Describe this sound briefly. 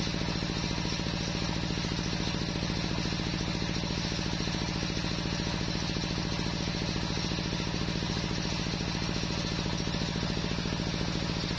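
Belt-driven circular saw bench running steadily as it rips a teak log lengthwise, its machine drone and the blade's cutting noise holding an even level throughout.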